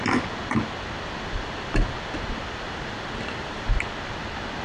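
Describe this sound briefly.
Several scattered light clicks and taps from hands working at a desk.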